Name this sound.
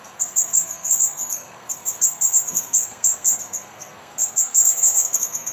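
coati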